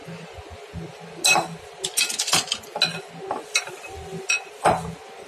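Irregular light clinks and taps against a glass mixing bowl as a sticky coconut mixture is scooped and pressed out of it by hand, with the sharpest knocks about a second in and again about four and a half seconds in.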